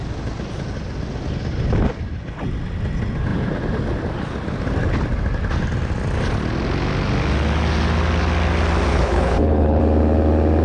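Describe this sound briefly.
Paramotor engine and propeller running in flight, with wind rushing over the microphone.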